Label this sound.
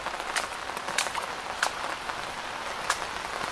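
rain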